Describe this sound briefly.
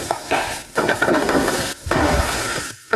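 Wooden spatula stirring and scraping chopped tomatoes and onions around a sizzling frying pan, in runs of strokes with short breaks between them. The tomatoes are being sautéed until they mash down for a tomato thokku.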